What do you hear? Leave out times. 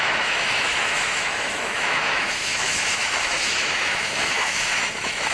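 Oxy-acetylene cutting torch hissing steadily as its cutting jet slices through a rusted-on nut beside the bolt, with molten slag blowing off.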